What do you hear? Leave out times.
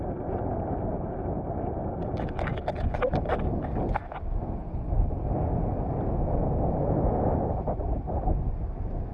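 Steady wind rush on the microphone and road rumble from a bicycle being ridden.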